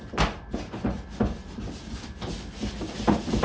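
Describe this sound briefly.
Hand work on dough and filling: irregular knocks, taps and light clatter on wooden worktables, with a faint steady high whine behind them.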